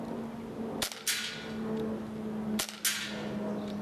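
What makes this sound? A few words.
airsoft pistol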